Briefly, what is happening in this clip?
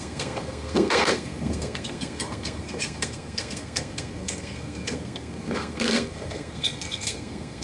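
Metal nuts being worked off the top-flange bolts of a Crystal Dragon still column by hand and set down. There are light metallic ticks and clinks throughout.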